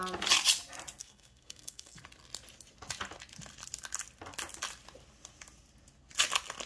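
Foil Pokémon TCG booster pack wrapper being torn open and crinkled by hand: a dense crackling of foil throughout, loudest about half a second in and again near the end.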